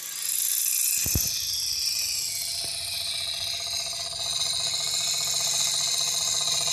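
Jensen #25 live steam engine running on about 4 psi of steam, belt-driving a small wooden-kit DC generator: a steady mechanical whir and rattle over a high hiss, louder for about a second near the start. One sharp thump about a second in.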